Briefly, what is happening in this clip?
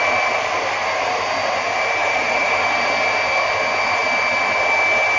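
Steady rushing and bubbling of aeration in a biofloc fish tank, with air from submerged lines boiling up through the water surface. A constant high-pitched whine runs through it.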